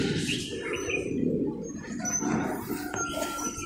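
Birds chirping faintly in short high calls, with one longer held note near the end, over a low steady background hum of outdoor noise.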